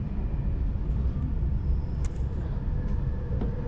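Steady low rumble of a moving passenger train, with a few faint clicks.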